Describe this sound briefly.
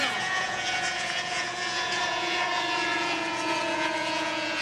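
Radio-controlled model jet engines whining, several at once, as the models land and roll along the runway.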